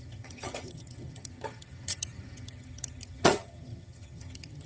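Hands handling parts inside an opened laptop, making a few light clicks and knocks as a battery lead and connector are worked. The loudest knock comes about three and a half seconds in, over a faint steady hum.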